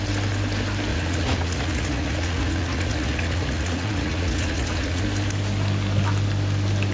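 Sugar syrup boiling in a saucepan, a steady crackle of many small bubbles popping, over a steady low hum. The syrup is simmering until it darkens, the stage before baking soda goes in to make honeycomb.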